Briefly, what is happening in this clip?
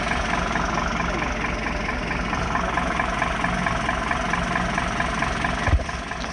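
A vehicle engine idling steadily.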